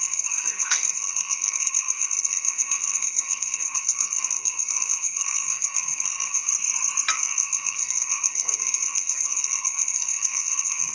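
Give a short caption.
Steady chorus of trilling insects such as crickets, several fast, even trills at different pitches sounding at once, with a few faint knocks now and then.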